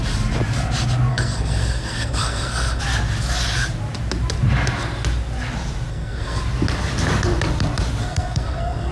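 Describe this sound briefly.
Scattered sharp clicks, taps and scraping, like hands handling and working materials, over a low steady hum.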